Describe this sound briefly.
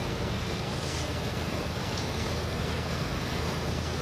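Freight train rolling past close by: a steady noise of auto-rack cars' wheels on the rails.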